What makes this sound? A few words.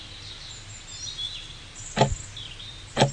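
wall clock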